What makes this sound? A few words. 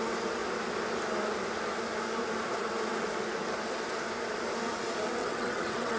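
honeybees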